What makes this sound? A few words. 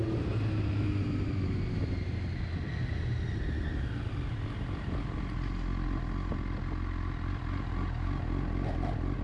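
motorcycle engine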